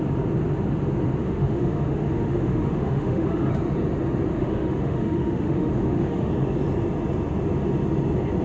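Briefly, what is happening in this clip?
Steady cabin noise of an airliner in its climb-out: the drone of the jet engines and rushing airflow, heavy and low, with a faint steady whine above it.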